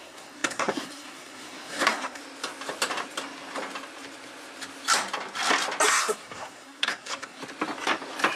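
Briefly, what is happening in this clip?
Hammer striking a metal flooring pull bar to knock luxury vinyl planks tight against each other. It comes as several runs of quick, sharp knocks.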